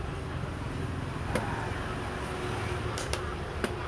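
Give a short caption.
Xiangqi pieces clacking down on a wooden board and chess-clock buttons being tapped in a fast game.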